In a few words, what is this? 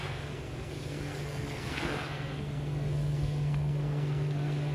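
sea waves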